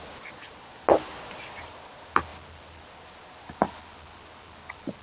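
Paperback novels being handled and swapped one after another: four sharp taps about a second and a half apart, each fainter than the last.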